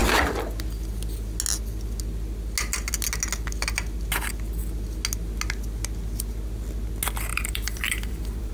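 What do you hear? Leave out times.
Small hard plastic containers handled close to the microphone: irregular clicks and taps, with a few longer rubbing scrapes.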